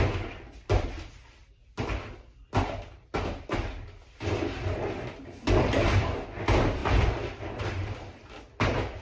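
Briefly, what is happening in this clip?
Boxing gloves punching a hanging heavy bag: flurries of several quick thuds.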